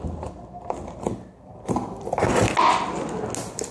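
Homemade slime squeezed and kneaded by hand, giving off small wet pops and crackling clicks, the crackling all slime makes, a little denser past the middle.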